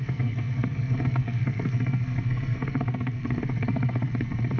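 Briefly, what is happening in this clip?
Light aircraft's engine and propeller running steadily, heard from inside the cockpit as a loud, low drone.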